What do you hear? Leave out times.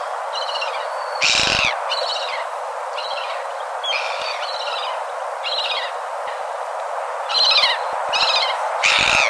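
Gulls calling, many short high cries over a steady hiss.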